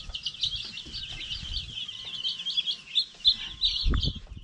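A brooder full of baby chicks peeping nonstop, many high cheeps overlapping. A loud low thump near the end.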